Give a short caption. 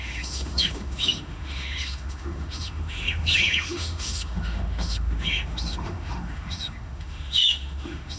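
Budgerigars chirping.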